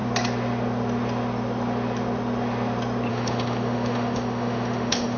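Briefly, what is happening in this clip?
Small clicks and ticks of a hook pick working the pin tumblers of a brass Brinks padlock under tension.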